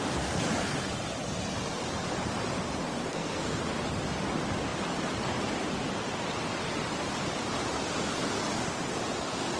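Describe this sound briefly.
Waves breaking on the beach and under the pier.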